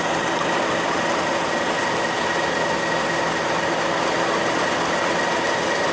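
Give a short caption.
Diesel locomotive engine idling: a steady hum with a held low tone and fainter higher tones.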